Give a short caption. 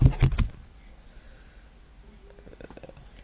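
Paper and cardboard rustling and crinkling as the contents of a shipping box are handled.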